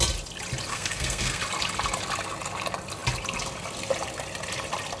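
Chicken stock poured in a steady stream from a large pot through a stainless steel mesh strainer into a smaller pot, splashing continuously, with the boiled vegetables tumbling into the strainer later on.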